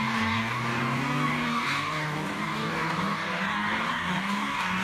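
Drift cars sliding sideways in tandem: their tyres screech continuously while their engines rev up and down.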